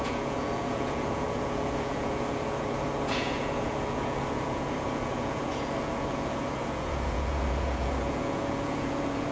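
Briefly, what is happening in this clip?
3000-ton hot forming press running with a steady multi-tone machine hum while its upper die lowers onto a red-hot steel plate to press a dished tank head. Scattered metallic knocks ring out over the hum.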